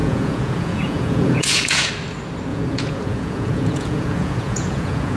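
Hatsan Bullboss bullpup air rifle firing once at a rabbit about one and a half seconds in: two sharp cracks about a quarter second apart, followed by a fainter click a second later.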